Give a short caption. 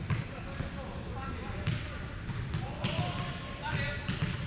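Ambience of a busy indoor sports hall with hardwood courts.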